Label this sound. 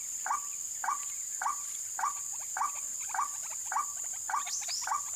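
waterhen call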